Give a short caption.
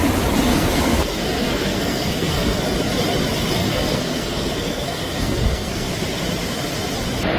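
Rushing mountain river or cascade: a loud, steady roar of water.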